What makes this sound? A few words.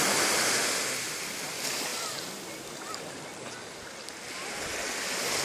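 ocean waves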